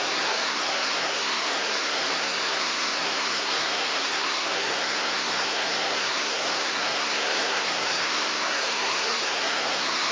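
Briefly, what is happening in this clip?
Heavy rain falling: a loud, steady hiss.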